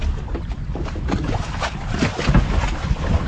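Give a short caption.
Wind buffeting the microphone on a small open fishing boat at sea, with water against the hull and scattered short knocks and clicks as a fishing line is handled.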